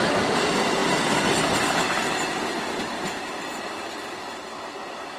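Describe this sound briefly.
ICF electric multiple-unit local train running past at speed, its wheels rumbling and clattering over the rails. The sound fades steadily as the train draws away.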